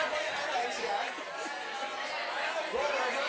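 Several people talking at once: chatter of a small crowd in a room.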